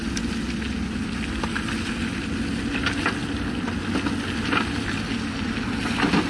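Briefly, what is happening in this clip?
Heavy earthmoving machinery working: a diesel engine runs steadily.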